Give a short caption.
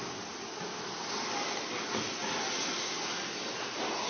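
Carpet-cleaning extraction wand on a vacuum hose pulled over wet carpet: a steady rushing hiss of suction with a high whine, swelling and easing with each stroke, with a few sharp clicks.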